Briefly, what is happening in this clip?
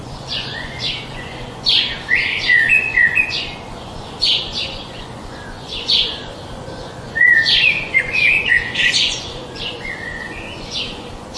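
Birds chirping.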